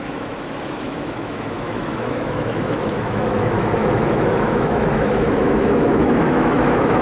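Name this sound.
jet airliner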